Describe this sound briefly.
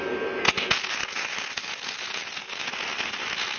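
Flux core welder arc crackling steadily as a bead is laid along a cracked seam of a metal mower deck.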